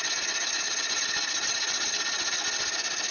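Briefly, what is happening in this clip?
Abrasive pad rubbed by hand back and forth over a wet steel drawknife blade lubricated with water and oil soap, working pits out of the metal.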